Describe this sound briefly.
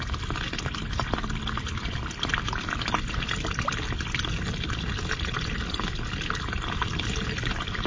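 Garden stream running steadily over stones, a continuous splashing trickle of water.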